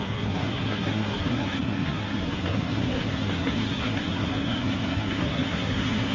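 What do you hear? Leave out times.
Case IH 8120 Axial-Flow combine harvester running steadily while cutting rye: a steady diesel engine drone under the hum of the threshing machinery.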